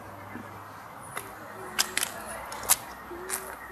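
Outdoor ambience on a phone microphone: a steady low rumble, with several sharp clicks spread through it and a few faint, brief low tones.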